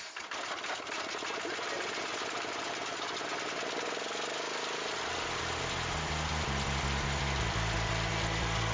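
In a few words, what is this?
tractor engine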